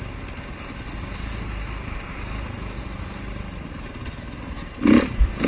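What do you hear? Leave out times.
KTM 450 XC-W dirt bike's single-cylinder four-stroke engine running as the bike is ridden over a rough dirt trail, with clatter from the bike.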